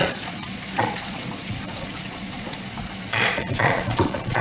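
Kitchen knife chopping zucchini on a wooden cutting board: a few light taps, then about three seconds in, four firm chops about two a second. A soft steady sizzle from the soffritto frying in the pan lies underneath.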